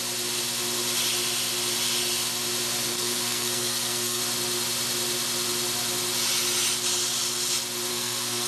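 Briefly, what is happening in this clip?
Belt sander running with a steady motor hum while the edges of small eighth-inch 304 stainless steel parts are ground against its 24-grit belt, taking off plasma dross. The grinding hiss swells in repeated passes.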